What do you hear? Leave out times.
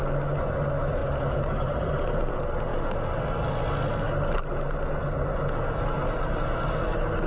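A steady, loud mechanical drone with a low hum, like a vehicle running, with a few faint ticks over it.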